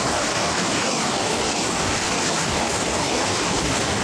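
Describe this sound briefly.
Steady rush of water from a waterfall and a stream tumbling over rocks.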